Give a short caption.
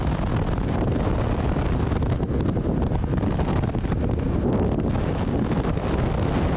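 Honda CRF450RL's single-cylinder four-stroke engine running at speed, its pitch rising and falling with the throttle, under heavy wind buffeting on the microphone.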